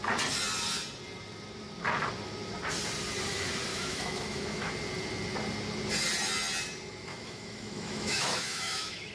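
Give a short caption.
Pallet nailing and stacking machine running.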